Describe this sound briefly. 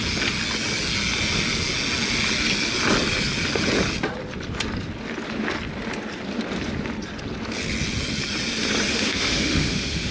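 Mountain bike rolling fast down a dirt singletrack: tyres crunching over dirt and the bike rattling over bumps.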